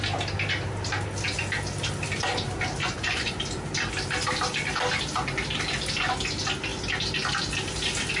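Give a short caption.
Hot oil sizzling and crackling around a skewered piece of pork belly deep-frying in a wok.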